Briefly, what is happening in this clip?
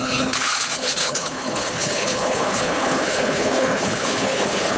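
Heavy machinery, most likely a sugar beet harvester, with its diesel engine running.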